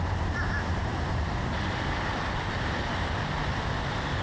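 Steady outdoor background: a low rumble and even hiss with no distinct event. A brief faint call sounds about half a second in.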